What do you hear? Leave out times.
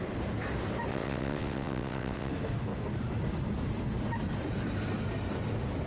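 Double-stack intermodal freight train's container-laden well cars rolling past close by: a steady, loud rumble and clatter of steel wheels on the rails.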